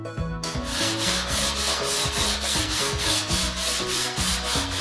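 Sandpaper rubbed by hand back and forth along the edge of a wooden table top, starting about a second in and going on in quick, even strokes, about five a second.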